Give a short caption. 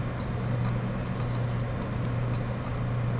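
Steady low hum over a constant hiss, the background noise of the recording setup, with a few faint clicks.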